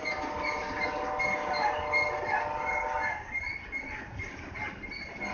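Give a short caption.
Freight train of boxcars and tank cars rolling past close by, with the rumble and clatter of its wheels.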